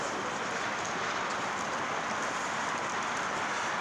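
Steady outdoor city street ambience: an even hiss of background noise, like distant traffic and wet-street rush, with faint scattered ticks.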